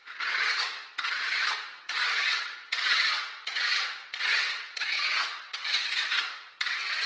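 Steel trowel burnishing freshly applied Venetian plaster on a wall: about nine scraping strokes in a steady rhythm, roughly one a second, polishing the plaster to a gloss.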